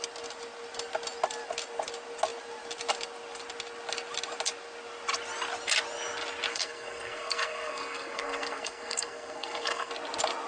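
Scattered metal clinks, taps and knocks of wrenches and threaded pipe fittings being handled and tightened on a steel compressor tank, some ringing briefly. A steady faint hum runs beneath.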